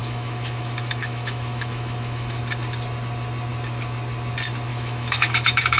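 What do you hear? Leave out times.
Light metallic clicks and taps of a Holley 4000 carburetor's cast float bowl and its small parts being handled while the needle and seat are fitted.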